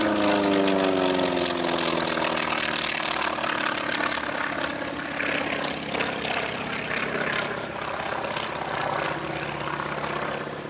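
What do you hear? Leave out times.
North American T-28S Fennec's supercharged Wright R-1820 nine-cylinder radial engine and propeller passing overhead.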